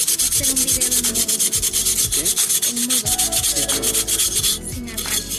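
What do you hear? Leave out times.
Sandpaper rubbed rapidly back and forth over the cut rim of a glass wine bottle, smoothing the sharp edge left by cutting.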